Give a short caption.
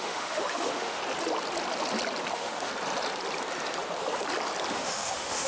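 Steady rush of flowing river water.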